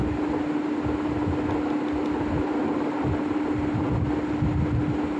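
A steady machine hum: one constant low droning tone over a hiss, with a wavering low rumble underneath.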